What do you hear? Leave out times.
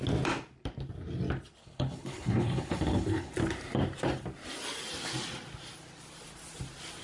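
Hard plastic pedestrian call button units being handled and shifted about on a tabletop: irregular knocks, clunks and rubbing.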